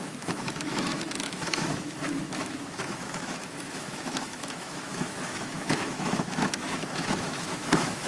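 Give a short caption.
Dog sled moving over snow: a steady hiss of the runners sliding, with frequent crackling crunches of snow.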